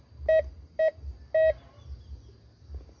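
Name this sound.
metal detector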